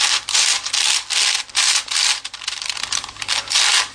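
V-Cube 7 Illusion 7x7x7 puzzle cube being turned by hand: its plastic layers make quick scraping clicks, about two turns a second.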